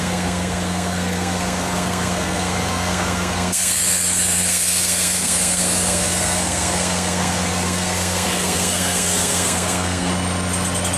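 Diesel-electric passenger locomotive (an F40PH-3C) running steadily with a low, even hum. About three seconds in, compressed air starts hissing out loudly, a train air release that lasts about six seconds before dying away.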